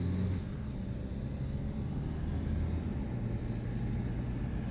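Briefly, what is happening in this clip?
Road noise heard from inside a moving car: a steady low rumble of engine and tyres, with a few short knocks.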